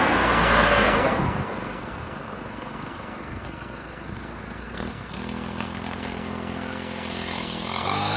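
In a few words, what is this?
brushcutter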